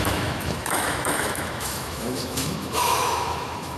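Table tennis ball ticking a couple of times as a rally ends, then a short, steady high squeak about three seconds in.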